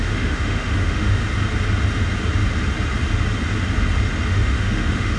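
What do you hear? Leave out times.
Steady in-flight noise inside a Boeing 757 flight deck on approach: a low rumble with an even hiss above it, unchanging throughout.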